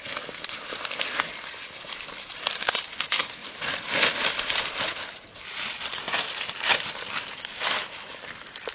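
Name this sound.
dry leaves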